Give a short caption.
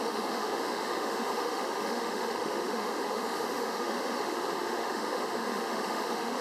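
A small engine running steadily at constant speed.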